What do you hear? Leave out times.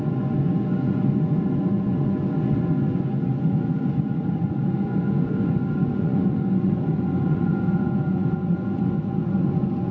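Boeing 777-200ER's Rolls-Royce Trent 892 jet engines running at takeoff thrust, heard from inside the cabin: a steady loud engine noise with several high fan tones over a low rumble from the takeoff roll.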